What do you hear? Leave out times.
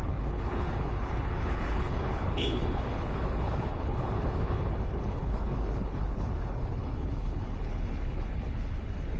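Steady road noise from a car on the move: engine and tyre rumble with a low, even roar.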